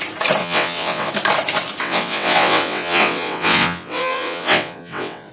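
Metal spoon clicking and scraping against a plastic mixing bowl of rice as mixing begins: a run of light irregular taps, with one sharper knock a little under four seconds in.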